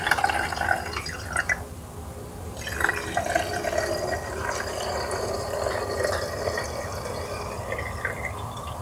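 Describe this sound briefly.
Fuel trickling from a flexible gas-can spout into a chainsaw's fuel tank, in two pours.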